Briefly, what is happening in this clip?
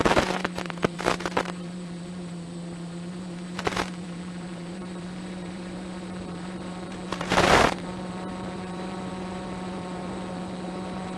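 Steady buzzing hum on the audio of an analog FPV video downlink.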